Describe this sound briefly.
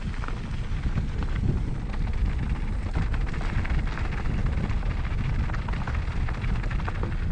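Mountain bike riding downhill, with a steady rumble of tyres and wind on the microphone.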